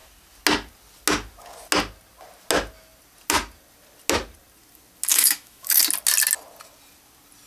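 Wood chisel chopping down into mahogany: six sharp knocks, one every two-thirds of a second or so, as the CNC-cut track piece is cut free. Then three short scraping bursts.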